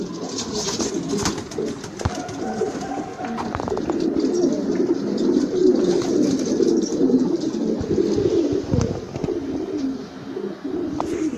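A flock of domestic pigeons cooing together in a steady, overlapping low chorus, with a few sharp taps and clicks mixed in.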